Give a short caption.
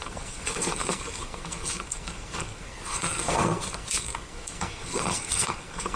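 Plastic toy excavator pushed by hand across a wooden tabletop, its plastic wheels, including a 3D-printed replacement, rolling with scattered clicks and rattles.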